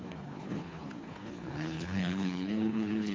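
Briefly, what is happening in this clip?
Motocross bike engines revving up and down as the bikes race through deep mud.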